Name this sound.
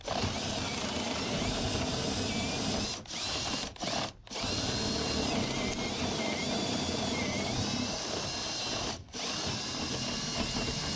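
drill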